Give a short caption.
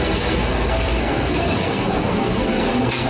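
Steady low rumble of street and traffic noise.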